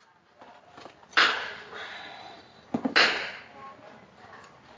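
Three sharp strikes on the blackened steel knife blade, about two seconds apart, each ringing briefly and fading away.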